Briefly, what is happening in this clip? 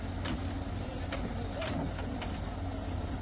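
Truck-mounted crane's engine idling steadily, with several sharp knocks over it.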